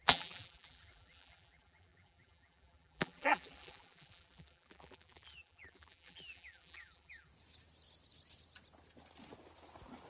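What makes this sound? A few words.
bang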